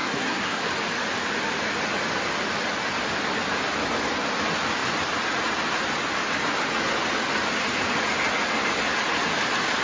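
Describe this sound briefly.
Lionel model trains running around the layout's track: a steady, even whirring noise of metal wheels on the rails and electric motors.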